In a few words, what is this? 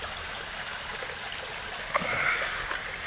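ambient noise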